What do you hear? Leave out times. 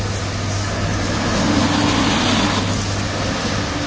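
Automatic cup filling and sealing machine running: a steady low motor hum under a constant mechanical whirr.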